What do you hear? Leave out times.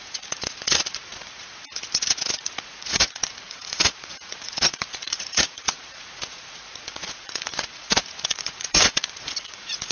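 Irregular sharp clicks, clinks and the odd louder knock of a cordless driver, fasteners and plastic and metal trim being handled at a pickup truck's front end during reassembly.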